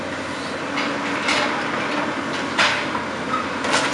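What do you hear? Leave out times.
Caterpillar hydraulic excavator demolishing a wood-framed building: timber cracking and splintering and debris crashing down in irregular sharp impacts.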